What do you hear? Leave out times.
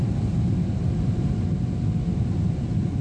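Jet airliner cabin noise in flight shortly after takeoff: a steady low engine and airflow roar heard from inside the cabin, with faint steady engine tones above it.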